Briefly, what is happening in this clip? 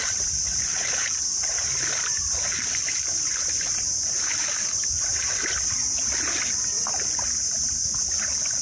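A steady high-pitched chorus of insects, with small waves lapping and splashing irregularly at the edge of the rising sea.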